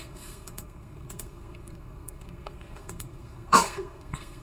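Scattered computer mouse clicks, with one louder short sound about three-quarters of the way in.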